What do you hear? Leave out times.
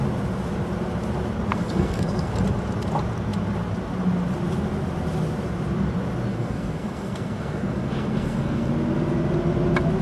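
Interior running sound of an Isuzu Erga city bus (2DG-LV290N2), a four-cylinder turbodiesel with a torque-converter automatic, heard from the passenger cabin.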